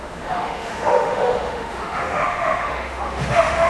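A dog barking a few times, over people's voices.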